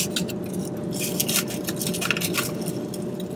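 Soft eating noises: a plastic fork picking and scraping at food in a takeout bowl, with scattered small clicks and soft scuffs.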